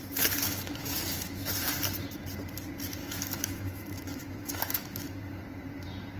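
Thin pastry sheets rustling and crinkling as they are handled and laid into a glass bowl, in a few short bursts.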